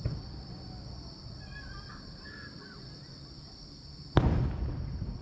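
Aerial firework shell bursting: a faint pop near the start, then a loud boom about three and a half seconds in that echoes away over about a second.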